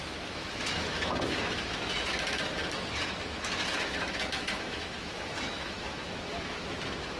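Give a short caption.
Train rolling over jointed track: a steady rumble from the running gear.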